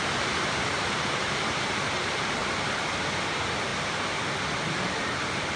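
A steady rushing noise, even and unbroken, with no distinct tones or clicks.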